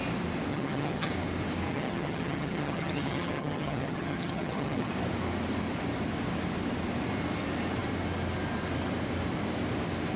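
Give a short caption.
Steady, loud industrial din from factory machinery at a robot cell.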